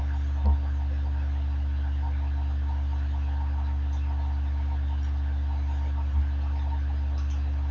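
Steady low electrical hum, like mains hum picked up in the recording. A sharp click comes just after the start, and two soft low thumps follow, one under a second in and one near the end.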